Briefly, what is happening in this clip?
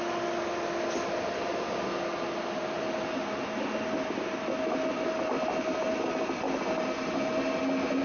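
ICE high-speed electric multiple-unit train rolling past, with a steady hum from its traction equipment and wheels clicking over rail joints.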